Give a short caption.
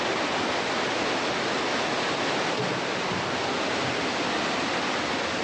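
Steady rushing hiss of water.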